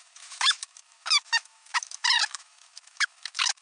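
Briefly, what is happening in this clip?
A man's speech played back sped up several times, turned into rapid, high-pitched chipmunk-like chirps in quick syllable-like runs with no low voice underneath.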